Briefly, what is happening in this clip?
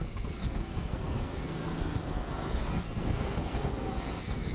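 Go-kart engine heard from on board, running at full throttle, its pitch climbing along each straight and dropping back as the driver lifts for the corners, over and over.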